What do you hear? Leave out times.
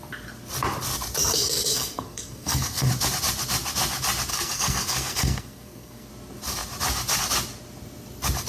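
An apple with its peel on being grated by hand on a metal box grater: runs of quick rasping strokes with short pauses between them.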